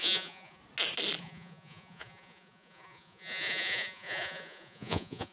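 Two sharp, breathy bursts close to the microphone, the first right at the start and the second about a second later, like sniffs or huffs of breath. A softer hiss of breath follows about halfway through, and a few light clicks come near the end.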